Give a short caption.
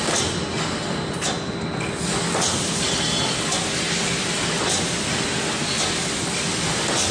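Automatic welded wire mesh fence-panel welding machine running.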